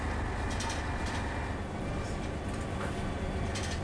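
Scania N113CRB single-deck bus with a Voith automatic gearbox, heard from the saloon while on the move: the rear engine's steady low drone, with short rattles from the body and fittings every second or so.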